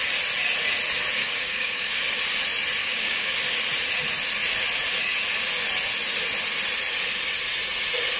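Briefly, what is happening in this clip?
Oxy-acetylene cutting torch hissing steadily as its flame and oxygen jet cut around a pipe.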